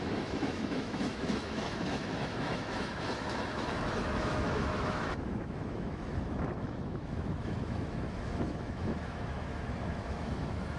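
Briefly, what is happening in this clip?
Freight train rolling past: steel wheels clacking over the rail joints.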